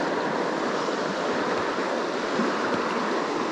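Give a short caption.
Steady rush of a shallow creek's water running over cobbles in a riffle.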